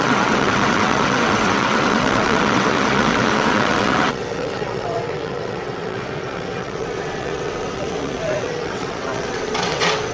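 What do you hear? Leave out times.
Diesel engine of a Volvo EW200 wheeled excavator running steadily.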